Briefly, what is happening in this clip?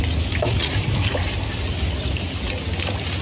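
Water sloshing around an angler standing waist-deep in swamp water as he handles a landing net, over a low steady rumble.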